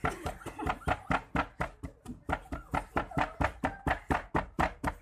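Wooden pestle pounding red bird's-eye chilies (siling labuyo) and salt in a wooden mortar: a steady run of knocks, about four a second, with a short pause about two seconds in.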